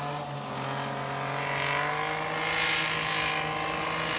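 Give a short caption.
Mitsubishi Pajero engine pulling hard under load up a snowy track, held at steady high revs.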